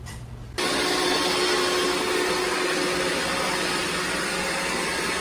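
Robot vacuum cleaner running with a steady whirring noise, starting suddenly about half a second in after a faint room hum.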